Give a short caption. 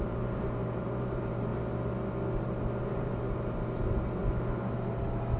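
A steady low mechanical hum.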